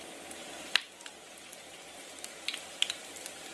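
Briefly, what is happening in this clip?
Flour-battered omelette deep-frying in hot oil in a wok: a steady sizzle from the moment it goes in.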